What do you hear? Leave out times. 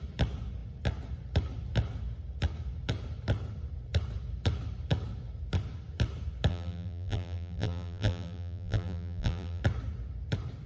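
Two basketballs being dribbled on a hardwood gym floor.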